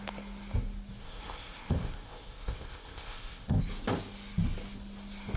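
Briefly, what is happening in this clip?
Footsteps climbing a carpeted staircase: about six dull, irregularly spaced thumps, over a faint steady low hum.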